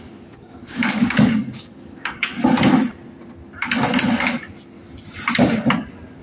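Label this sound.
seed planter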